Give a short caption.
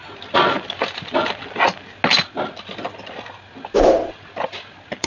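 Art supplies being handled and set down on a desk: a few knocks and clicks as a box, a metal ruler and a pen are put in place, with light rustling between.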